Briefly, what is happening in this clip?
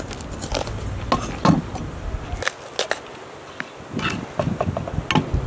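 Kitchen knife cutting bell peppers on a wooden cutting board: irregular sharp knocks of the blade hitting the board, with the crisp crunch of peppers being split and cored by hand.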